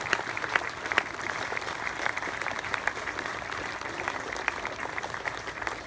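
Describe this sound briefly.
A crowd applauding.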